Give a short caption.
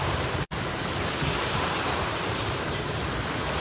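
Steady wash of surf on the beach mixed with wind buffeting the phone's microphone, a low rumble under an even hiss.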